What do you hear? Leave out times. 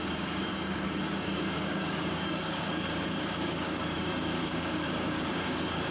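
Motor-driven disk of neodymium magnets spinning at speed beside an aluminium plate, a steady mechanical drone with a high whine.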